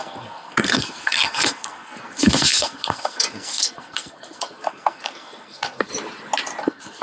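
Irregular rustles, scrapes and sharp clicks very close to a helmet-mounted camera's microphone: handling noise from gloves and jacket against the helmet. No engine is running.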